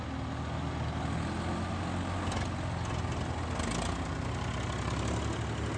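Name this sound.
tractor engine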